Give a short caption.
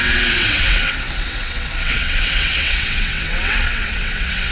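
Polaris SKS 700 snowmobile's two-stroke engine revving as it is ridden.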